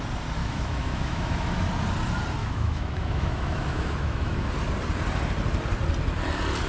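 Street traffic noise: motor vehicles running and passing steadily.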